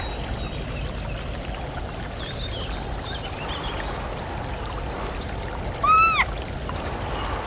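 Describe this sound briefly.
Outdoor ambience.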